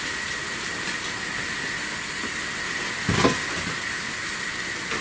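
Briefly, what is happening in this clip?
Pakoras deep-frying in hot oil in a frying pan, a steady sizzle, with scattered light metal clinks against the pan as the cooked pakoras are lifted out with a wire skimmer.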